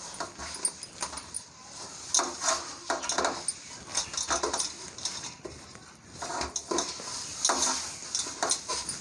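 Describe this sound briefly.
Hands kneading soft flour dough in a stainless steel plate: irregular squishing, pressing and knocking of the plate, with short pauses.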